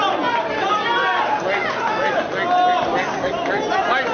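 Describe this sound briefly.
Fight crowd and cornermen shouting and yelling, many voices overlapping with no single voice standing out.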